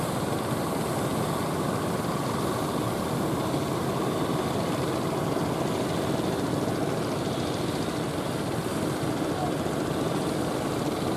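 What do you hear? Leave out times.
Fishing-boat engines running steadily out on the water, a continuous even drone with a fast flutter and no change in level.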